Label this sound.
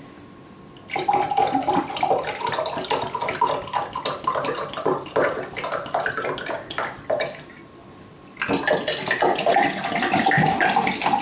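liquid pouring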